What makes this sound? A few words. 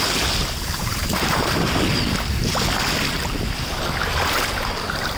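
waves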